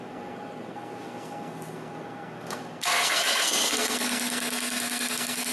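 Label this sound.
car engine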